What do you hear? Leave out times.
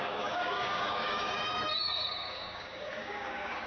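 Basketball being dribbled on a gym floor under crowd chatter.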